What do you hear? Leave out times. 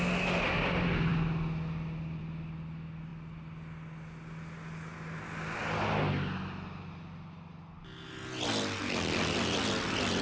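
A motor vehicle running with a steady low hum.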